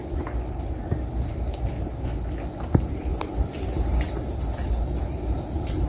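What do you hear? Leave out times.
Crickets trilling steadily at one high pitch, with scattered faint clicks and a low rumble underneath.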